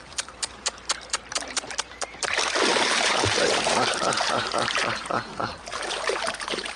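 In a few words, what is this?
fish splashing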